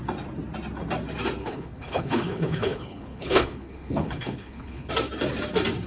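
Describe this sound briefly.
Irregular light knocks and clatters over a steady low hum.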